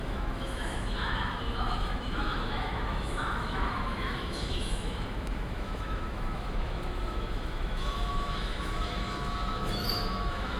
Rome, Roma Trastevere station - platform 2
(binaural) train arriving, idling and departing on one pair of tracks. second train only passing on the other side. their hum makes a storm of pulsing, bleeping sounds. announcements about delayed trains and sound coming form a cafe on the other side of the tracks